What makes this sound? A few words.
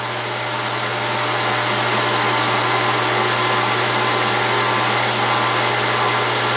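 lathe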